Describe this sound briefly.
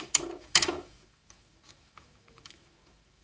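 Scattered clicks and light taps of small plastic and metal parts being handled as a switch is fitted into the plastic mount inside a Saeco Royal coffee machine and its wires connected.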